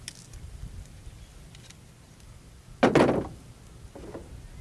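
A compound bow being shot: one loud thump of the string and limbs as the arrow is released about three seconds in, followed by a couple of faint clicks near the end.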